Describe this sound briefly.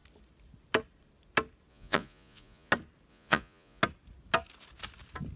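Machete chopping a branch laid across a fallen log.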